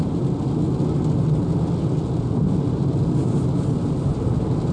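Steady low rumble of road and tyre noise inside the cabin of a moving Renault ZOE electric car.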